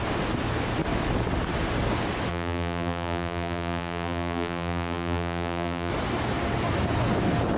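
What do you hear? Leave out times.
Expedition ship under way: a steady low engine hum under the rush of churning wake water, with wind on the microphone.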